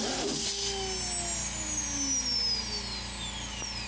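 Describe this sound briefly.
CNC router spindle spinning up with a rising whine, holding a steady high whine while a 1/32 in two-flute ball end mill engraves an aluminium plate.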